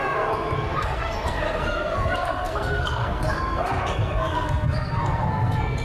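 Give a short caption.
Basketball bouncing on a gym's hardwood floor during play, amid the voices of players and spectators echoing around a large gym.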